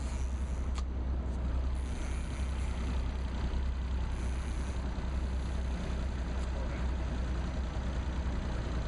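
Boat's outboard motor running steadily under a constant low rumble, with the rushing wash of fast river water around the hull.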